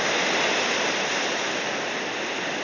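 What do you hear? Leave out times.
Ocean surf.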